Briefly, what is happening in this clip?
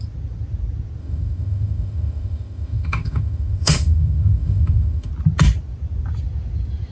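Keys of an Ajazz AK820 Pro mechanical keyboard clicking. There are a couple of single presses.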